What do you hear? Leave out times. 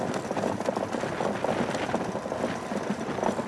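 Iceboat's steel runner blades skating over hard pond ice at speed.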